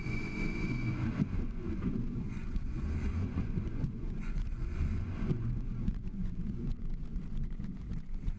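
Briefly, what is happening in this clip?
Toyota Land Cruiser FJ40 engine working under load while rock crawling.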